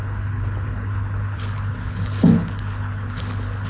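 Baking powder tipped from a small dish onto batter in a glass bowl: a faint soft rustle, with a single short knock about two and a half seconds in, over a steady low hum.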